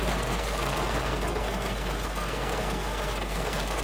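Rain falling steadily on a car's roof and windshield, heard from inside the car as an even hiss with a steady low hum underneath.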